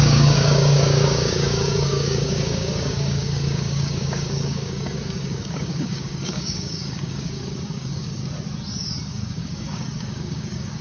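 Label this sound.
vehicle engine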